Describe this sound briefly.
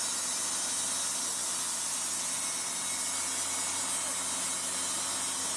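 Portable band sawmill running, its band blade cutting lengthwise through a large log as the saw head travels along it: a steady, even machine noise with faint steady tones.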